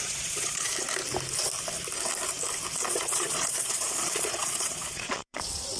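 Garlic cloves being crushed through the stainless-steel blade grid of a red plastic manual vegetable chopper: a run of irregular small crunches and clicks.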